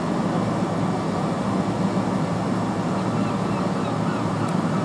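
Steady hum and rush from a Southern Class 377 electric multiple unit standing at the platform, its onboard auxiliary equipment running.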